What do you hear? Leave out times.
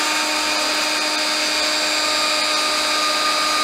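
CNC router spindle running steadily while taking a very light finishing cut in laminated hardwood. The sound is a steady whine made of several held pitches, some of which fade in and out.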